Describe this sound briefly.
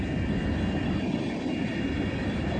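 Freight train of covered hopper and tank cars rolling past at close range.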